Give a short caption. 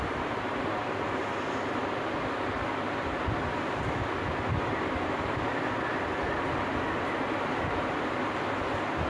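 Steady background hiss with scattered soft low bumps and rustles from hair being twisted and pinned into a bun close to the phone's microphone.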